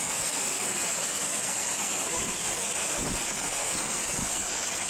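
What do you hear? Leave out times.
Heavy downpour in storm wind.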